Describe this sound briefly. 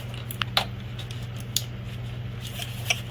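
Valve cover being worked free of the cylinder head by hand, giving scattered sharp clicks and knocks.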